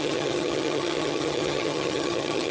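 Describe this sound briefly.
An engine running steadily at idle.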